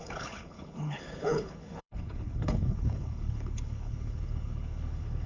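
A netted dog whining and yelping in short, wavering cries. About two seconds in, the sound cuts off abruptly and gives way to a steady low rumble of wind on the microphone.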